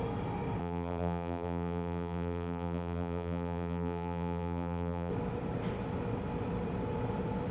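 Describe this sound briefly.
Bombardier T1 subway train running at speed, heard from inside the car: a steady rumble of wheels on rail with a steady hum of pitched tones over it.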